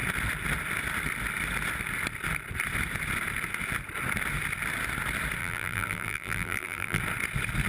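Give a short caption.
Steady rushing hiss of skis running down through fresh snow, picked up by a camera mounted on the ski itself, under an uneven low rumble of wind on the microphone.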